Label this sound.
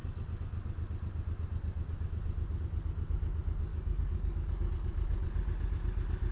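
motorcycle engine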